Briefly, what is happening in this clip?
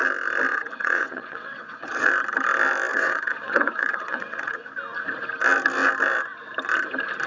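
Steady rushing noise of wind and sea around a small fishing boat, rising and falling, with irregular knocks and clicks as the angler works the rod and big-game reel.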